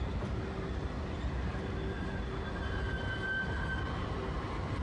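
Thalys high-speed trainset rolling slowly past, a steady rumble of wheels on rail with a thin wheel squeal in the middle, loudest about three and a half seconds in.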